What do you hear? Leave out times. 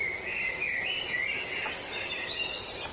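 Domestic hens clucking in several stretches of rapid, low clucks, with small birds chirping high throughout.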